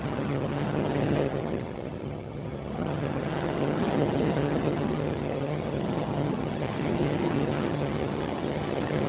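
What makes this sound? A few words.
ocean surf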